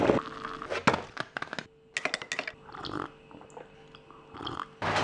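Foil-lined coffee bag rustling as ground coffee is scooped out, then scattered light clicks and knocks over a faint steady hum, and a short loud rush of noise near the end.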